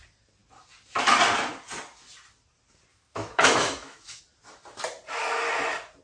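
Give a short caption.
Boards knocking and sliding as they are handled.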